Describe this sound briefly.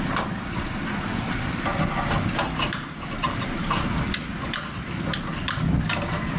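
Gas grill being lit and brought up to heat: a steady low rush from the burners, with scattered sharp clicks throughout.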